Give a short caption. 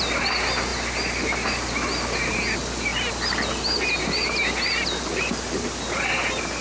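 Japanese wild boar piglets squeaking and squealing softly while suckling, a rapid run of short, high chirps with occasional louder squeals.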